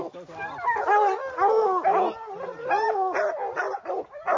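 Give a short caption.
Several bear hounds barking and baying together at a black bear up a tree, overlapping calls with brief lulls; this is the hounds barking treed, the sign that the bear is treed.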